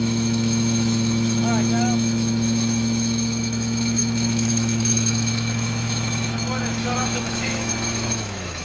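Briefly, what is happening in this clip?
Small gasoline engine of a carpet-cleaning machine running at a steady speed.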